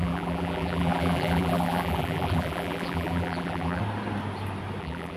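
City street traffic: a large vehicle's engine hum over tyre and road noise, swelling to its loudest one and a half to two and a half seconds in and then fading. Faint light ticks repeat about twice a second.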